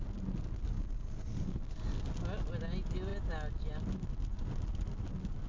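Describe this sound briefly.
Inside a moving car: steady low road and engine rumble, with voices talking quietly over it at times.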